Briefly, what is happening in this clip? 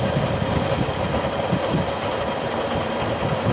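Two-wheeler's engine running steadily on the move, under road and wind noise.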